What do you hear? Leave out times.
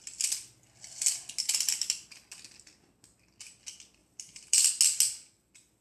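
Plastic Beyblade string launcher being handled and wound: several short bursts of clicking and ratcheting.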